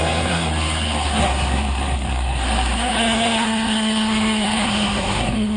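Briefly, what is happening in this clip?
AMC Javelin AMX race car's engine at racing speed, heard from inside the cabin, its pitch rising and falling with throttle and gear changes and dropping briefly a few times. Road and wind noise run under it.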